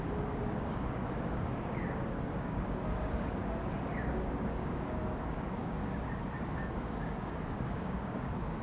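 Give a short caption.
Steady outdoor background noise of distant city road traffic, with a few faint, short, high bird chirps now and then.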